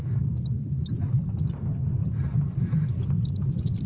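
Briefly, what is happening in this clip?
Sound bite of a recording of Earth's magnetic field: a steady low hum under scattered clicks and many short high chirps.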